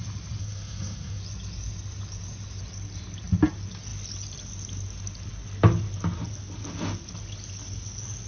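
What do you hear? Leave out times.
Effervescent surprise egg fizzing as it dissolves in a bowl of water, much like a bath bomb: a faint, steady crackling hiss.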